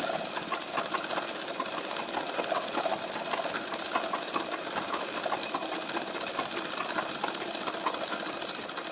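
Domestic straight-stitch sewing machine stitching steadily, its needle and feed mechanism making a fast, even ticking.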